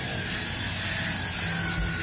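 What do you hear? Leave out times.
Electric rotary polisher with a foam pad running against a car's body panel.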